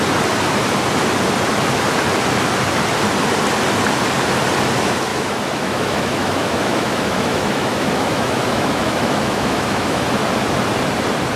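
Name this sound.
stream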